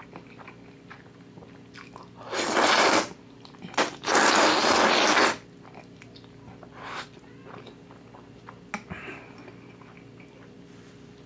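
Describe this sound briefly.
A person chewing food with a run of small wet mouth clicks.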